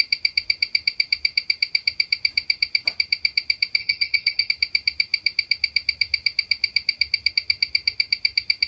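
Mechanical watch ticking amplified through a timegrapher's speaker: an even, fast tick about eight times a second (28,800 beats per hour) with no beat error. It comes from the stainless-steel MMI Cuttlechron's automatic movement, which the owner believes is a Miyota 9015, running well at about 300° amplitude.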